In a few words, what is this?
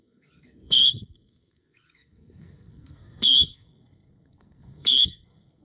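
parrot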